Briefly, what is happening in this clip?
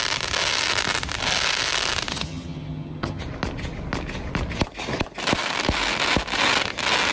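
A consumer aerial firework cake firing.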